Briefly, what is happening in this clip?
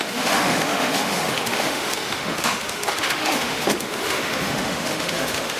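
Sledge hockey on an ice rink.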